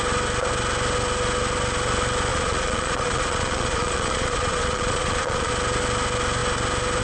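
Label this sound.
electrical hum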